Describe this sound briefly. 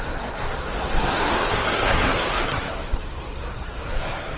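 Small, gentle waves washing up on a sandy beach.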